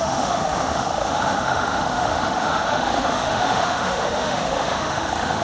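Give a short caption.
Eurocopter EC135 air ambulance helicopter lifting off and climbing away: a loud, steady sound of its turbines and rotor.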